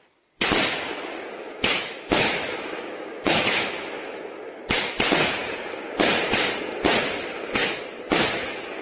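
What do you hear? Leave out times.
A fireworks battery (cake) firing shot after shot.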